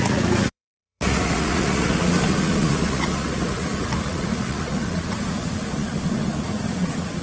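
Steady outdoor background rumble, cut to silence for about half a second about half a second in.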